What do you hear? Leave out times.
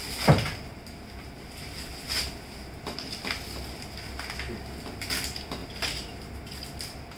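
Plastic wrapping crackling and crinkling as it is cut with a knife and peeled off a boxed book, in a steady run of short crackles.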